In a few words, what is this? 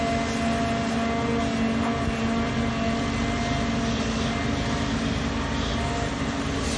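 excavator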